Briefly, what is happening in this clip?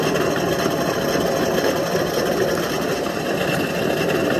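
Radio-controlled scale crawler trucks running slowly over snow: a steady mechanical whirring drone from their motors and drivetrains, wavering a little in pitch with the throttle.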